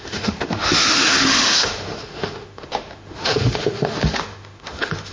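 Cardboard packaging and blister-carded toy cars being handled and shifted, with scattered clicks and knocks. About half a second in there is a rustling, scraping noise that lasts about a second.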